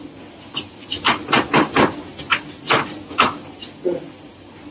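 A run of about a dozen short, irregular soft clicks and ticks, bunched together from about a second in until shortly after three seconds, over a quiet room.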